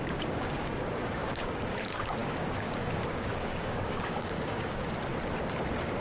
Lot. Capo Di Feno, Ajaccio, France - Capo Di Feno 01
Capo Di Feno Beach Sound
Captation ZOOM H6